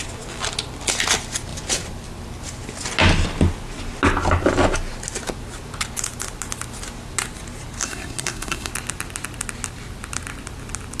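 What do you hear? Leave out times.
Long fingernails tapping and scratching on stiff paper cards and card packaging: a rapid, uneven stream of light clicks.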